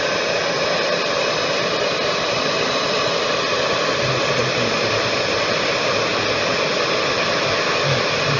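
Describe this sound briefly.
Hot-air blower running steadily at full speed: an even rush of air with a faint steady motor whine, blowing hot air onto a heat-responsive model.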